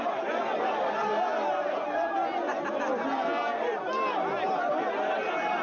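Dense crowd chatter: many voices talking at once in a steady, loud babble.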